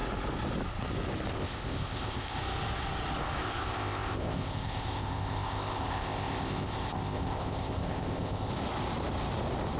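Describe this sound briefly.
Steady, loud wind rushing over the microphone of a camera carried on a moving bicycle at riding speed, with a heavy low rumble.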